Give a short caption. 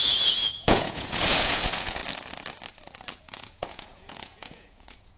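Ground firework going off.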